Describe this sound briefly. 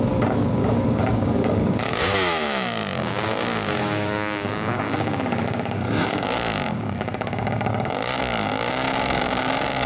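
Yamaha MX King drag bike's tuned single-cylinder four-stroke engine revving hard with a choppy, fast-pulsing beat, the 'helicopter' sound.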